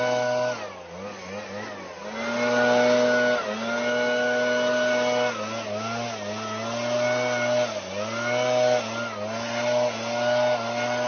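Gas-powered backpack leaf blower running. The throttle is eased off about half a second in and opened up again, and from about halfway on the engine pitch dips and rises every second or two as the throttle is worked.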